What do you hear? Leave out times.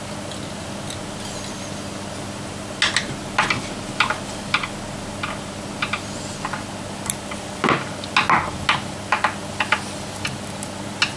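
Irregular small clicks and taps from hands working thread and flash on a jig hook clamped in a fly-tying vise.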